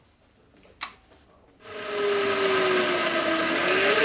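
A single sharp click about a second in, then the twin Agni electric motors on the swingarm spin up and run, driving the rear wheel unloaded off the ground: a loud, steady electric whine over a whirring rush, its pitch dipping slightly and rising again near the end.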